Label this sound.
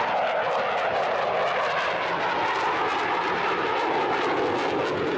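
jet aircraft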